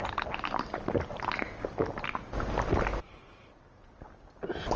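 A person gulping sparkling water from a can: a quick run of wet swallows and gulps, then after a brief silence a loud breath near the end.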